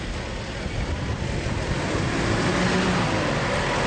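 Mitsubishi Triton 4WD ute crawling over a rutted sandy track, its engine running at low revs with tyre and sand noise, growing louder about halfway through as it comes up close and passes.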